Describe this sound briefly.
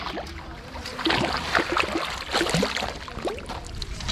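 A hooked tambaqui-type fish thrashing and splashing at the water's surface as it is played in and landed.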